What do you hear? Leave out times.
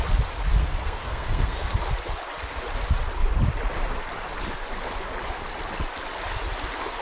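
Shallow stream water rushing steadily over riffles, with irregular low rumbles on the microphone.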